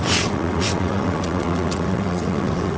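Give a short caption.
Steady electrical hum of workshop equipment.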